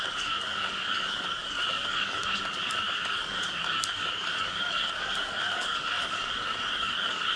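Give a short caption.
A dense chorus of frogs calling steadily after rain, with many overlapping voices.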